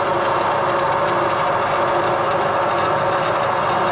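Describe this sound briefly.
Edgwick metal lathe running steadily through its gear train, a constant mechanical hum with two steady tones, while turning a long lead screw.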